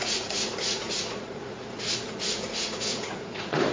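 Trigger spray bottle misting water onto a mannequin's hair to wet it, in quick repeated squirts about three or four a second with a short pause midway. A sharp knock near the end.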